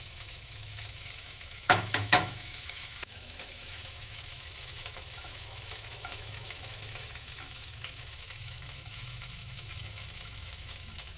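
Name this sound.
frying oil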